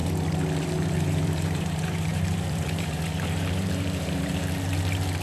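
Mercury two-stroke outboard motor idling steadily on a garden-hose water supply, with water splashing out of its lower unit.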